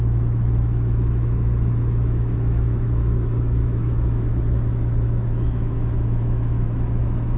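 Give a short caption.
Steady low drone of a large car-carrier ship's engines as it passes close by.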